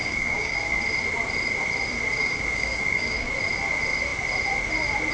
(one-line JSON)
{"title": "Ruelle des Artisans, CILAOS Réunion - 20190120 2300", "date": "2019-01-20 23:00:00", "description": "Paysage sonore nocturne au clair de lune.\nZoomH4N", "latitude": "-21.13", "longitude": "55.47", "altitude": "1223", "timezone": "Indian/Reunion"}